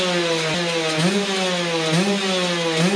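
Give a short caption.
1990 KTM GS 125's single-cylinder two-stroke engine running on its stand.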